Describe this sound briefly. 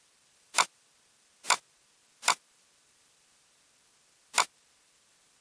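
Four sharp computer mouse clicks, irregularly spaced, against near silence.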